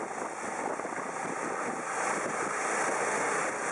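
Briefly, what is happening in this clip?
High-pressure water jets from a Mosmatic Hurricane underbody washer hissing steadily against a truck's underside and tyres, with an engine running underneath.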